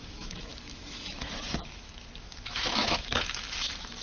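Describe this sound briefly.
A gloved hand rustling and digging through damp shredded-paper bedding and compost in a worm bin, with scattered crackles.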